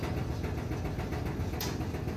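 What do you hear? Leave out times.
Huebsch coin-operated tumble dryer starting up and running steadily, its drum turning empty with no clothes inside.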